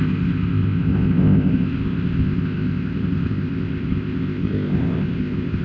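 BMW S1000RR superbike's inline-four engine idling steadily on the grid before the start, with other race bikes running around it. It holds an even pitch, with no revving.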